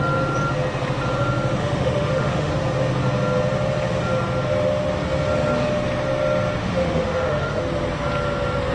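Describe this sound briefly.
BelAZ 75710 mining dump truck running on its twin 16-cylinder diesel engines: a steady low rumble with a whine held on one pitch.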